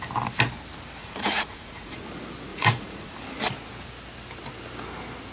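Newly installed Lutron toggle dimmer switch being flipped: a few sharp clicks, the loudest about two and a half seconds in, with a softer rustle between them.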